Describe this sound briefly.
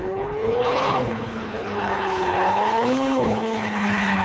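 McLaren 720S's twin-turbo V8 revving up and down again and again as the car drifts, its rear wheels sliding. Tyres squeal in long stretches over the engine.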